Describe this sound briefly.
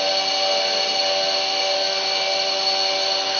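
Homemade CNC milling machine running a cut: the spindle motor's steady whine, with the stepper motors' tones shifting as the axes change direction, while the bit grinds grooves into a fibreboard sheet.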